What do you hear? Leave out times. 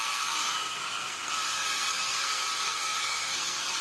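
SD40-2 diesel dynamic-brake sound from a Digitrax SDH164D sound decoder in an HO-scale locomotive: a steady whirring hiss of the brake grid blowers.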